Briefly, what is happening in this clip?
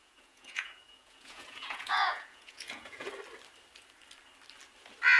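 House crows cawing.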